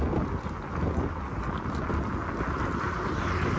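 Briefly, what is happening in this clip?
Wind buffeting the microphone with road rumble from a bike in motion: a loud, steady rushing noise.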